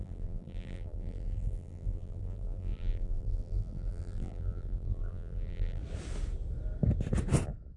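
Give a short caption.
Wind rumbling on the microphone outdoors.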